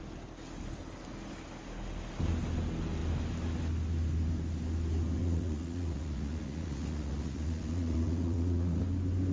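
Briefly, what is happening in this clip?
Motorboat engine running under way with water rushing past the hull and wind buffeting the microphone.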